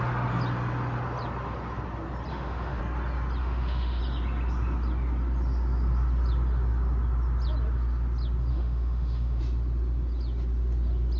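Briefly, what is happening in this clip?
Small birds chirping in short, scattered calls over a steady low rumble.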